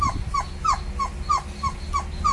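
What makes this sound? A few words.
puppy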